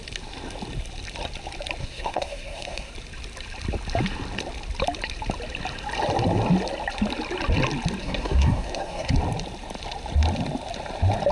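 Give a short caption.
Muffled underwater water noise.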